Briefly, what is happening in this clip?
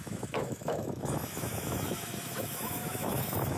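Wooden formwork boards knocking and scraping as an edge plank is handled and set in place on roof-slab shuttering, a few sharp knocks over a steady hiss.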